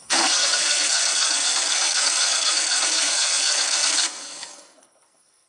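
Kohler 21 hp twin-cylinder engine cranked over by its electric starter for about four seconds, then released and spinning down. This is a spark test, and cylinder one shows no spark, which points to a bad ignition module on that cylinder.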